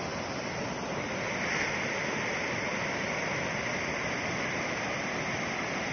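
Steady rush of running water, a little louder from about one and a half seconds in.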